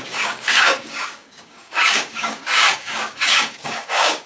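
Small wooden hand plane shaving a thin pine stick with quick repeated strokes about every half second, with a brief pause about one and a half seconds in. It is knocking the corners off a square-section mast to start rounding it.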